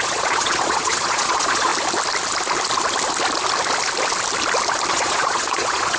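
Water bubbling and trickling in a fish tank: a steady, dense spatter of small splashes.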